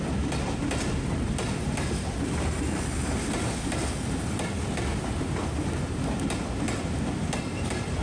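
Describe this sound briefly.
Intercity passenger train coaches rolling past close by, a dense rumble with wheels clicking over the rail joints.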